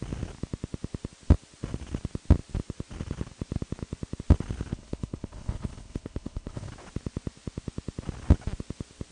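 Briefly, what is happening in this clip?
Steady crackling static hiss.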